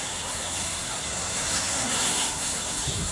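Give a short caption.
Indistinct distant voices over a steady low rumble.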